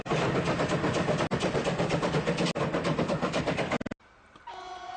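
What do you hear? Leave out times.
Train sounds.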